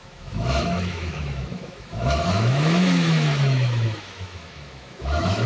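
Toyota Corolla 'Big Body' GLI four-cylinder engine revved three times from idle with quick throttle blips, the middle rev the longest and highest, dropping back to idle between them. It picks up and falls back cleanly, the misfiring and hard cold-starting cured by a new engine coolant temperature sensor.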